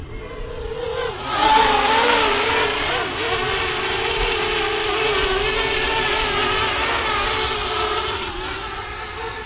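Parrot Bebop quadcopter's motors and propellers whining, the pitch wavering as the motor speeds shift. The whine swells loud about two seconds in, holds, then slowly fades toward the end as the drone flies off.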